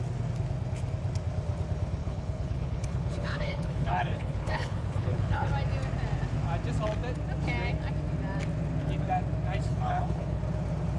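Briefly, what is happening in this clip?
A vehicle engine idling close by: a steady low rumble, with faint voices of people talking in the background.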